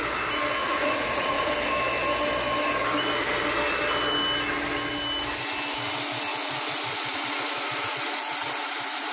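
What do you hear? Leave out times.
Electric water pump running steadily, its motor hum mixed with water rushing through the pipework.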